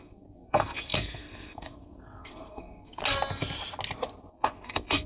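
Sharp plastic clicks and knocks from the case of a 1987 Philips AE2402/05 portable radio being handled, about six in all and the loudest about a second in and a little after three seconds, as the batteries and the battery compartment cover are fitted.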